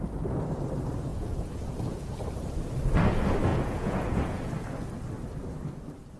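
Thunderstorm: steady rain under a deep rumble of thunder, with a sharper thunderclap about three seconds in, then fading out near the end.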